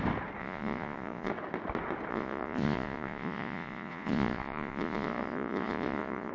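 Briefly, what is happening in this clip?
Aerial fireworks shells bursting in the finale barrage of a fireworks display.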